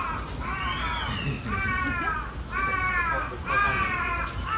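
An animal calling over and over, about five similar pitched calls, each falling slightly, roughly one a second.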